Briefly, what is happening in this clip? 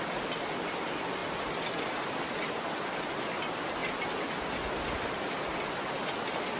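Heavy rain falling steadily on stone paving and forest foliage, a dense even hiss of drops.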